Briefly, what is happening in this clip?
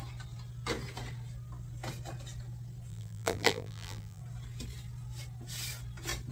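Small objects being handled and set down: scattered light clicks, knocks and rubbing, as dolls and toys are taken off and sorted, over a steady low hum.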